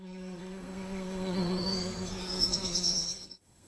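A bee buzzing steadily on one low note, growing louder, with high chirping whistles joining about halfway through; both stop abruptly shortly before the end.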